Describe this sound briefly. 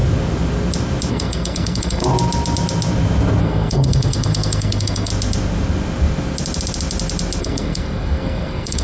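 The unidirectional rotating bezel of a Rolex Submariner 124060 turned by hand, its ratchet clicking in quick runs of clicks with short pauses between turns. It ends with a few single clicks.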